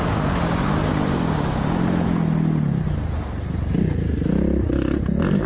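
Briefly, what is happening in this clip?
Kawasaki four-stroke racing dirt bike engine heard from the rider's helmet. It revs hard and choppily over rough dirt.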